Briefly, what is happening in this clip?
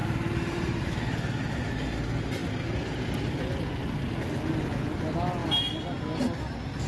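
A motor vehicle engine running at idle, a steady low rumble, with indistinct voices in the background.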